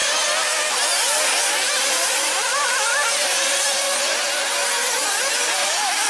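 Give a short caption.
Several 1/8-scale nitro off-road RC buggies' small two-stroke glow engines buzzing at high pitch together, each rising and falling as the throttles open and close, the whines overlapping and wavering.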